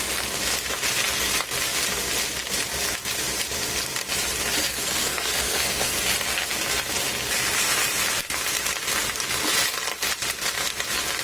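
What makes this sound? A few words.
sizzling food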